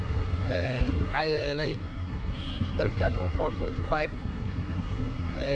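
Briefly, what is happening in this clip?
A man talking steadily in Somali into a handheld microphone, over a constant low rumble of street traffic.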